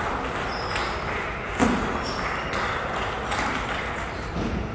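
Table tennis rally: the plastic ball ticking sharply off the paddles and the table, a hit or bounce about every half second, the loudest just under two seconds in.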